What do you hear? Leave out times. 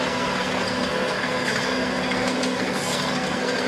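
TYM T264 compact tractor's diesel engine idling steadily.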